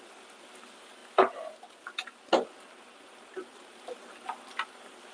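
A utensil clicking and knocking against a pan of cheese sauce as it is stirred on the stove: two louder knocks in the first half, then a scatter of lighter ticks.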